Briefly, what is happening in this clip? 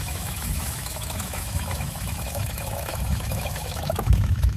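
Water poured in a steady stream from a plastic water container into a metal camping cookpot of rice, splashing as the pot fills.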